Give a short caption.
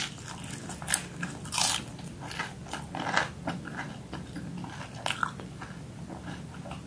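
A bite into a crunchy chicken samosa.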